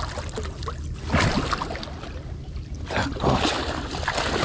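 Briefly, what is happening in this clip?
A hooked carp splashing and thrashing at the water's surface close to the bank.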